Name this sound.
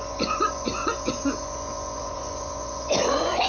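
cough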